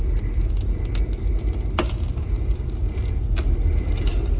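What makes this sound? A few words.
wall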